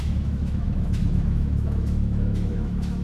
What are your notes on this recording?
pedestrians streaming through the underpass, the roar is an excavator operating above the ceiling of the underpass. there is a major constructions site around the traffic circle due to new tram station coming into existence.